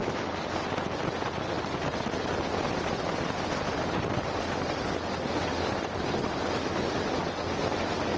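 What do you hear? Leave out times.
Wind buffeting the camera microphone on an open Polaris Slingshot three-wheeler while it drives, a steady rough rush of noise with road and engine sound beneath it.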